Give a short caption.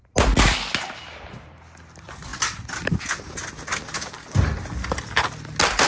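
Gunshots on an outdoor shooting range.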